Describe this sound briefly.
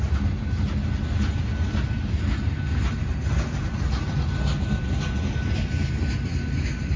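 Freight train cars (boxcars, tank cars and covered hoppers) rolling past with a heavy steady rumble and wheels clicking over the rail joints. A thin, steady high-pitched squeal runs under the rumble.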